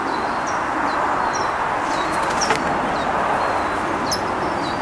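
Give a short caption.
Small birds chirping in short, high calls scattered throughout.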